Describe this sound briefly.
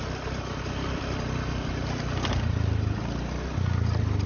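Motorcycle engine running under way, its pitch shifting a little.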